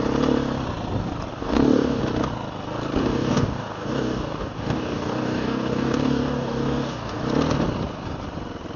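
Dirt bike engine ridden slowly over tight single track, the throttle opening in short bursts and easing off again several times, steadier in the middle. Short knocks and rattles come from the bike going over rocks. The rider feels the bike is geared too tall for such a tight trail.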